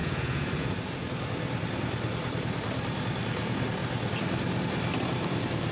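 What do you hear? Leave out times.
Motorcycle engine idling and running at low speed, a steady low sound.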